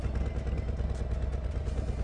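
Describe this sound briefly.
Harley-Davidson Road Glide's 131 cubic-inch V-twin engine running steadily while riding at low speed, a low, even engine note.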